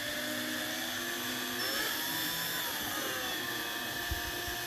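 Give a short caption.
A drill turning a small spring-winding jig's mandrel as it wraps fine wire into a tiny coil spring, the motor pitch rising and falling with changes in speed.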